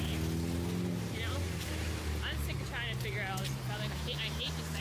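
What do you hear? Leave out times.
Road traffic: a steady low engine hum.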